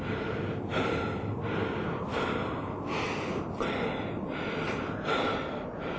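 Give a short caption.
A man panting heavily, out of breath after running.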